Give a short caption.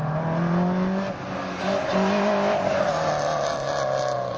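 Subaru Impreza 2.5RS's flat-four engine under hard acceleration through an autocross cone course.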